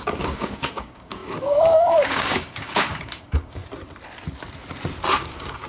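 Cardboard box being opened by hand: flaps scraping and knocking, with scattered taps and a louder scraping rustle about one and a half seconds in. A soft plastic-wrap rustle comes near the end.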